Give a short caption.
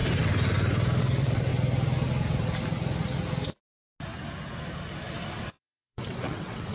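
A motorcycle passes close by.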